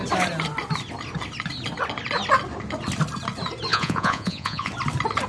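A group of Aseel chickens clucking, a busy run of short calls from several birds, with scattered light clicks among them.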